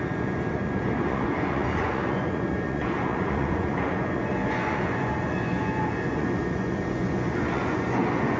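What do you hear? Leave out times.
Automatic foundry casting conveyor line running.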